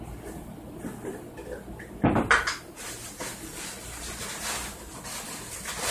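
Kitchen clatter from someone working at a counter: a sharp knock and clatter of utensils or dishes about two seconds in, then softer scraping and rustling, rising again near the end.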